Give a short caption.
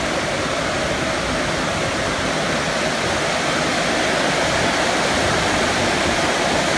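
Heavy rain falling steadily on a city, a continuous even hiss.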